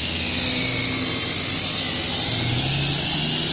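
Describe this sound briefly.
Small angle-grinder-style electric polishers running steadily with their pads pressed on windshield glass, polishing out scratches and waviness with red glass-polishing compound. The motor whine wavers up and down in pitch as the pads are worked over the glass.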